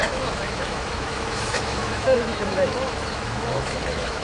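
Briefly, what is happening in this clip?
Steady outdoor background rumble and hiss.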